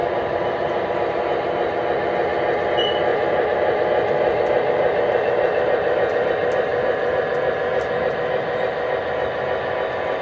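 O scale model covered hoppers and a caboose rolling past on the track, making a steady rumble of wheels on rail that swells slightly midway and eases toward the end as the last car goes by.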